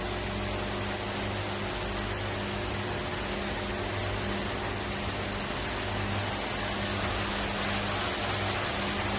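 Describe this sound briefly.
Steady hiss of fine mist spraying from the nozzles of a rail-mounted greenhouse boom sprayer (Sunnong SN-17) over seedling trays, with a steady low hum underneath.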